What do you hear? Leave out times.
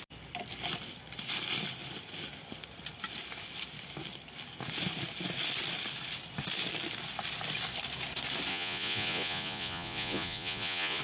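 Dry sticks and brittle undergrowth crackling and rustling as they are handled and trampled while firewood is gathered, with irregular snaps and clicks.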